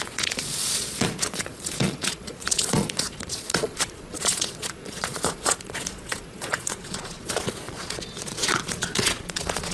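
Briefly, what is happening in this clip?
White slime flecked with silver foil flakes being poked, pressed and stretched by hand, giving irregular sharp crackles and crinkles.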